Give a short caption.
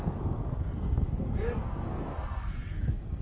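Wind buffeting the microphone of a tandem paraglider's camera during swinging acrobatic turns.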